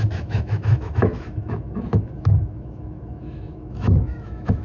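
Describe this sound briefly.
Large kitchen knife cutting through long purple eggplants on a plastic cutting board: irregular knocks of the blade hitting the board in short clusters, with softer rubbing as it slices through the flesh.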